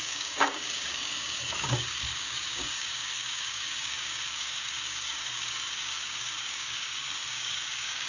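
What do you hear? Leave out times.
Steady hiss of liquid pouring in a stream into a bowl onto a paper sign.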